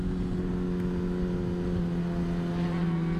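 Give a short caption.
Honda CBR600RR's inline-four engine running at steady mid revs while riding, its pitch easing up and down a few times, over a steady rush of wind noise.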